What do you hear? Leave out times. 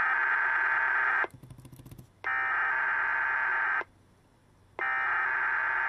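Emergency Alert System SAME header for a Required Weekly Test.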